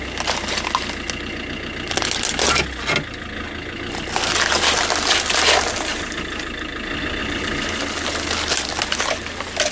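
Iveco Daily van's engine running at a steady low idle, with bursts of crunching and cracking, three times, as the front tyre creeps slowly over gravel toward an aluminium LED work light.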